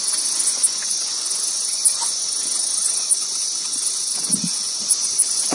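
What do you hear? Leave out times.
Steady high-pitched drone of a night insect chorus, crickets and the like, from the surrounding jungle, broken by a few short knocks.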